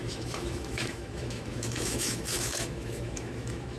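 Paper rustling and crinkling as a printed leaflet is unfolded and handled, in a few short crackles, the loudest a little before three seconds in.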